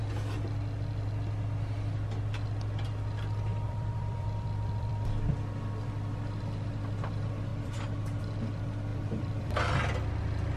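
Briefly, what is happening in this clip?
A steady low mechanical hum.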